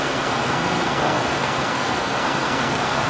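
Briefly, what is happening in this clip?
Steady rushing room air-handling noise, even throughout.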